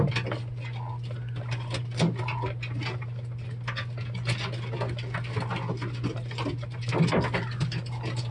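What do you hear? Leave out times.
Coturnix quail moving about a wire-floored cage, making scattered light taps and scratches. A steady low hum runs underneath.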